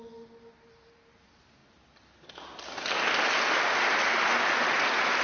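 A choir's last held chord dies away, and about two and a half seconds in the audience breaks into steady applause.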